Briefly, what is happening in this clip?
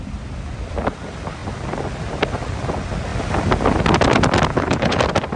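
Wind and road noise rushing past a 1980 Pontiac Trans Am moving at speed on a banked oval, heard with the camera at the open side window.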